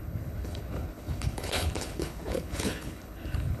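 Brown paper and plastic parcel wrapping crinkling and crackling in irregular short bursts as it is cut with scissors and pulled open by hand.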